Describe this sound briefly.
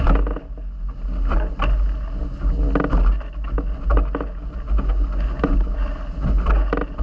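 Nacra 17 catamaran hulls planing through choppy water at speed: a continuous rush of water and spray with frequent short slaps against the hulls. A heavy low rumble of wind buffets the microphone underneath.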